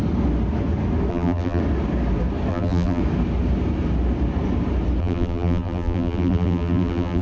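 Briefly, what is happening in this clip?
Comeng electric train running along the line, heard from inside the carriage: a steady rumble of wheels on rails with a low, steady hum underneath.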